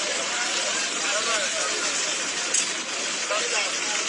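Outdoor street sound from a phone video played back: a steady noisy hiss with indistinct voices of people around parked minibuses, and one brief sharp click about three quarters of the way through.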